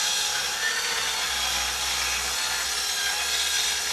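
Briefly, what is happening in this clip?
Bench-mounted circular saw ripping timber boards into picture-framing stock, whining under load.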